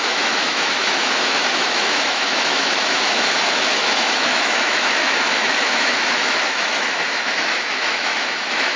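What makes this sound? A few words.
rain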